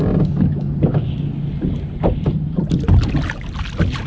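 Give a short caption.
Water slapping and knocking irregularly against a bass boat's hull, with wind on the microphone.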